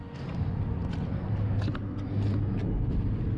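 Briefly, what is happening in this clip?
Footsteps scuffing across a muddy pond bank and onto grass, several short scrapes and clicks, over a steady low hum.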